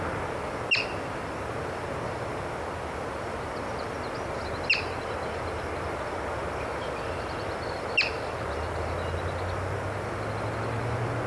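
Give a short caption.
Yellow-bellied marmot giving its alarm call.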